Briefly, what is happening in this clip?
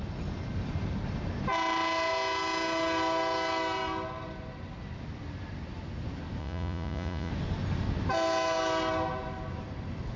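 Empty coal cars rolling past with a steady wheel rumble and clatter, while a diesel locomotive horn sounds over it.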